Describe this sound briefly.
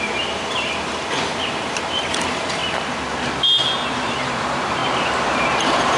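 Birds chirping over a steady faint hum.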